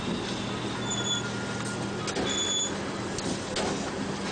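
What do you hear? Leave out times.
Large off-highway dump truck's diesel engine running steadily at a distance while the truck raises its bed to tip its load.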